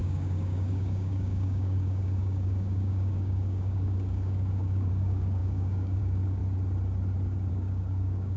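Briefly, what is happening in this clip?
Cessna 208B Grand Caravan's single Pratt & Whitney PT6A turboprop and propeller at takeoff power, heard from inside the cabin during the takeoff roll. It is a loud, steady low drone.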